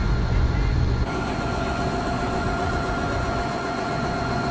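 The salvage crane's diesel engine running steadily at idle, with a thin steady whine over it. About a second in the sound changes abruptly, and the rumble becomes weaker.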